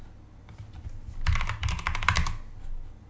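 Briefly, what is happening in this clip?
Computer keyboard typing.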